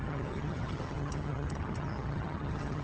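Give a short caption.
Wind buffeting the camera microphone through its foam muff: a steady low rumble, with a few faint clicks.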